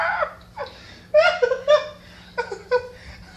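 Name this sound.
laughter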